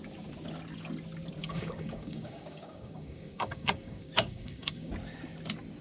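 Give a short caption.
A fishing boat's engine humming steadily at low idle.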